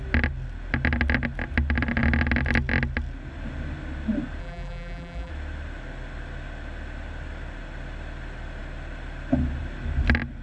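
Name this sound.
Jeep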